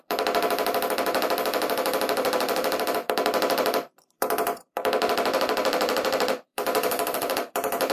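Small hammer tapping rapidly on a brass bolster against a steel anvil block to shape and seat it on a knife tang: quick, even metallic strikes in runs of a few seconds with short pauses, stopping just before the end.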